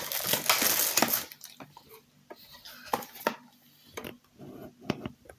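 Cardboard box being opened by hand: the flap scrapes and rustles for about a second and a half, then the box gives off scattered light taps and clicks as it is handled.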